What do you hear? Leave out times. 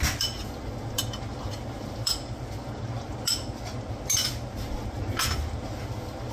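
Cooking utensils clinking and knocking against a stainless steel pan and a glass bowl as sauce is scraped out of the bowl and stirred in the pan: about a dozen sharp, irregularly spaced clinks over a low steady hum.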